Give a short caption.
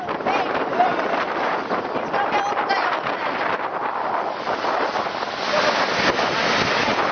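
Wind buffeting the microphone over the wash of breaking surf, with scattered voices now and then.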